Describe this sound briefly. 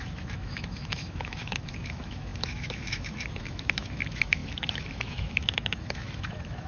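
A group of cats crunching dry kibble from a steel bowl.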